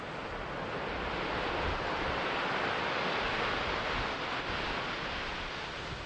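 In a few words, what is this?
ocean waves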